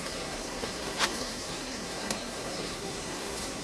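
Steady forest-floor ambience, an even hiss of the kind insects make, with two soft clicks about a second and two seconds in.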